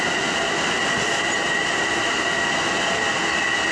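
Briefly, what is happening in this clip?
A passenger train passing close by, its wheels running on the rails with a steady high squeal.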